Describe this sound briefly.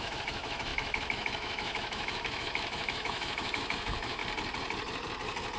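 Two-wheel power tiller's single-cylinder diesel engine running steadily with an even, rapid chug as the tiller is driven slowly along.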